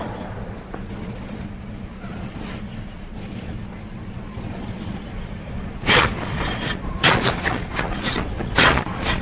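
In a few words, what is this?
gunfire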